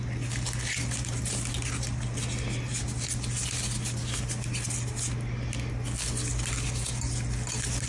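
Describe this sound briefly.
Wire strippers snipping and stripping thin green insulated hook-up wire.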